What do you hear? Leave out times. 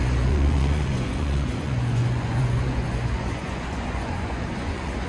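City street traffic: steady road noise from passing cars and buses, with a low engine hum that swells several times as vehicles go by.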